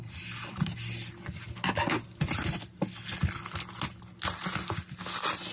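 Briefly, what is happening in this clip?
Hands handling a hardcover photobook album: paper and cardboard rustling and scraping as the cover is opened and the thick pages are turned.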